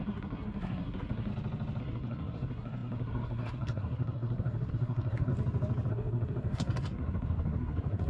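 Small fishing boat engine running steadily with an even, fast pulse, growing somewhat louder about three seconds in, with a few light clicks over it.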